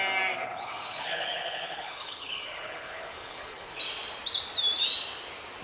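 Flock of sheep bleating: one long bleat at the start, then fainter, scattered bleats. A few high, gliding whistles come about three and a half to four and a half seconds in.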